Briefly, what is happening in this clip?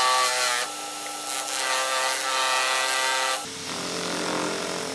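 Drill press spinning a homemade drum sander, with plywood pressed against the sandpaper drum in repeated passes: a steady motor hum under a rough sanding rasp that comes and goes as the wood touches the drum.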